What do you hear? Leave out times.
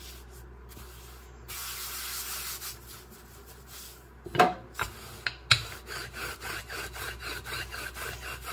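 A wooden rolling pin rolls out floured puff pastry dough on a stone worktop, giving a soft steady rubbing. Now and then there is a sharp knock, sometimes two or three close together, as the pin or the hands hit the worktop.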